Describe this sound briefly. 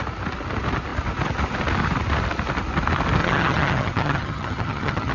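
Heavy wind rush on the microphone from a Yamaha MT-15 motorcycle riding at speed, with a faint steady engine note underneath.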